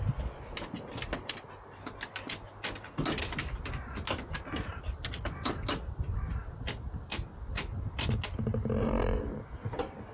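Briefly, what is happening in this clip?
A border collie's claws clicking on wooden deck boards as it walks, a quick, uneven series of sharp taps, over a low rumble.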